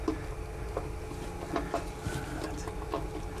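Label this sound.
wire handling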